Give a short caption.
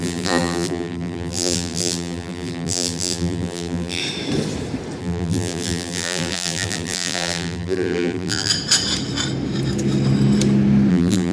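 Dishes and utensils clinking and knocking, about a dozen sharp strikes with a glassy ring, over a steady background rumble.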